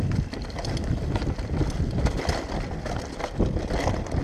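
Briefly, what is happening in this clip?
Lapierre downhill mountain bike riding fast down a dirt trail, heard from a GoPro on the rider: tyres rumbling over the ground with frequent rattles and knocks from the bike.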